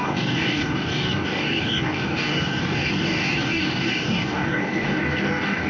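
Laser cutting machine at work cutting a sticker on glass: a steady rushing machine noise. A thin steady tone comes in about four and a half seconds in and stops just before the end.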